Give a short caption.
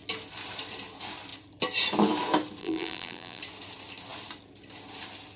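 Dried red chillies being stirred and roasted in a large stainless steel pot with a spatula: irregular scraping and rustling strokes as the spatula drags the dry chillies against the steel, with an occasional metallic clink.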